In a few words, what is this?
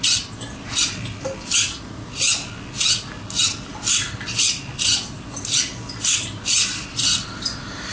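servo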